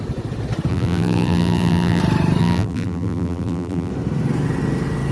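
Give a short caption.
Motorcycle engine running while riding, with a steady beat.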